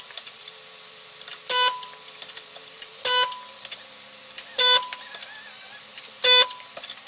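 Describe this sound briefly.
Resistance spot welder firing a series of about a dozen welds to tack a stainless steel bracket onto sheet metal. Each weld is a short buzz with a sharp click.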